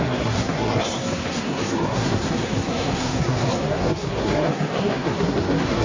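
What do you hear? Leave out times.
Double-stack intermodal freight train rolling past close by: loud steady rumble of the well cars' wheels on the rails, with repeated clacks as the wheels cross rail joints.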